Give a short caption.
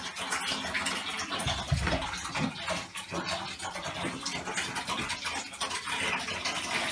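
Hot water running from the tap into a bathtub under its closed lid: a steady rushing and splashing as the tub fills.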